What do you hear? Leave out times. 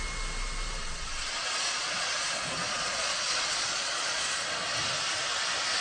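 NSWGR 59 class steam locomotive 5917 letting off steam.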